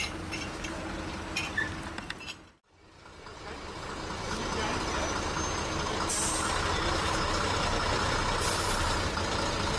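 A few clunks and clicks, then, after a brief drop-out, a first-generation diesel multiple unit's engines running steadily at a station platform, with two short hisses of air about two seconds apart.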